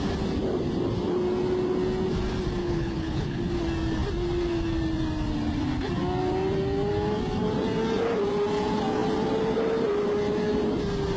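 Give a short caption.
Sport motorcycle engine running at high revs at speed, with a constant rush of wind.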